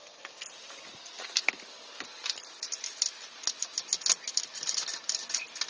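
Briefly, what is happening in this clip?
Hand ratchet wrench clicking in several bursts of quick clicks, with metal tools clinking, as bolts are worked on an engine.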